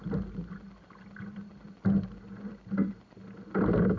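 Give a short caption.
Loud water splashing and sloshing close beside a kayak, with knocks against the hull, as a hooked striped bass swirls at the surface.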